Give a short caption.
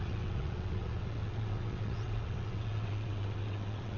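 Heavily loaded log truck's diesel engine running steadily under load as it climbs a steep dirt slope.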